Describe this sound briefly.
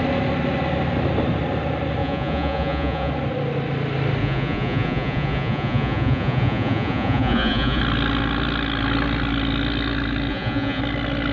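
Diesel engine of an intercity bus running just ahead.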